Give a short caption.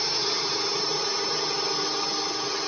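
A RIDGID FlexShaft drain-cleaning machine, driven by a drill, spinning its flexible shaft inside the blocked drain line. It runs with a loud, steady whine.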